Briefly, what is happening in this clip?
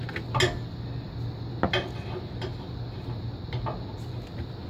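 Metal clinks and knocks from a hand wrench working a bolt on a boat trailer's steel bow-stop and winch stand: a few sharp separate strikes.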